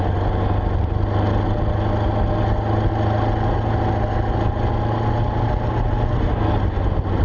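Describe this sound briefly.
Kirovets K-700A tractor's diesel engine running steadily under load while pulling a disc harrow through a field.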